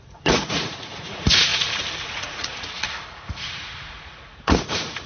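Rifle shots from close by: two loud cracks about four seconds apart, with a weaker report and faint echoing cracks between them.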